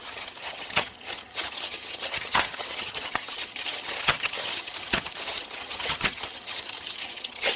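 Plastic Maruchan ramen packets crinkling and crackling in the hands while the dry noodle blocks inside are broken up, with irregular sharp snaps of the brittle noodles; near the end one packet is being pulled open.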